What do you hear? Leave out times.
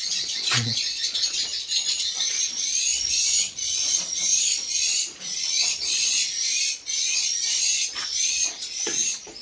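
Edible-nest swiftlets twittering inside their nesting house.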